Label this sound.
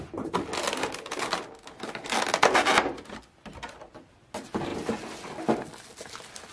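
plastic packaging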